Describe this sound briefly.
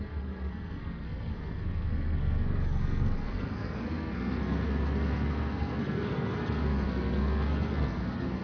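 Karosa B931 city bus with a Renault MIHR six-cylinder diesel engine, heard from inside the passenger cabin as it drives along the road, with a deep rumble and road noise.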